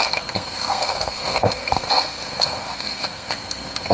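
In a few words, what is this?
plastic packaging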